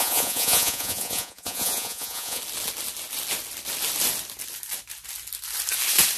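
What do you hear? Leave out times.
Plastic packaging crinkling as a bag of diamond painting drills is opened and the small plastic drill bags inside are handled, in irregular crackles throughout.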